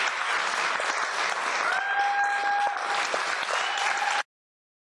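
Audience applauding, with a voice in the crowd calling out in a long held note about two seconds in; the sound cuts off suddenly near the end.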